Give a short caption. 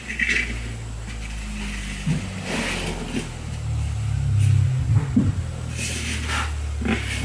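A soaked goat hide being hand-stitched onto a dried gourd with a needle and dental floss: a few sharp, scratchy strokes as the floss is pulled tight through the hide, with soft handling of the hide and gourd.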